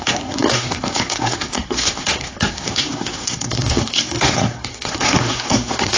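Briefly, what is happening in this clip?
Printed paper packaging sleeve being peeled and torn off a hard plastic toy case, crinkling and tearing in irregular spurts, with many sharp clicks as the case is handled.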